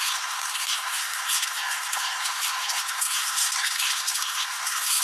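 Many small, quick clicks and scrapes of a hand tool being worked in gloved hands; the sound is thin, with no bass at all.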